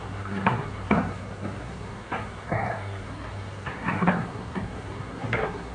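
A locked wooden door being tried: the handle is turned and the door rattles and knocks against its lock in about seven short jolts, over a steady low hum.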